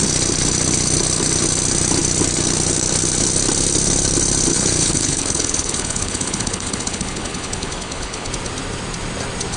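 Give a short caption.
Stuart model steam plant running on live steam: a steady hiss with a mechanical rattle.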